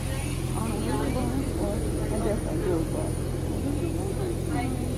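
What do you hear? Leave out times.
Steady low drone of an airport shuttle bus heard from inside the cabin while it drives.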